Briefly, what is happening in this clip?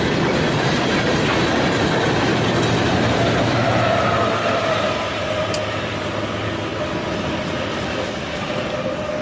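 Empty steel coal hopper cars rolling past at speed: a loud, steady rumble and clatter of wheels over the rail joints.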